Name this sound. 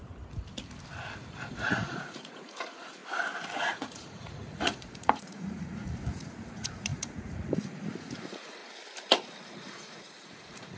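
knife cutting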